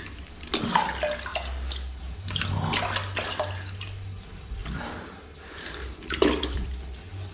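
Toilet-bowl water sloshing and gurgling in the trap as a hand in a long rubber glove pumps up and down in the outlet, in irregular splashy strokes, clearing slimy waste from the blocked toilet.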